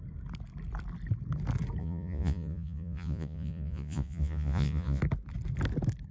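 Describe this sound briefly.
Muffled underwater rumble of water moving around a submerged camera.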